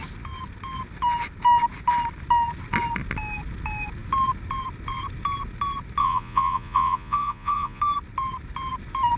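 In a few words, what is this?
variometer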